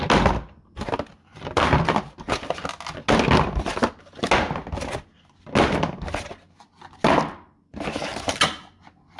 Me trying to make cardboard boxes sound like some one breaking through a door like Jack Nicholson in The Shining.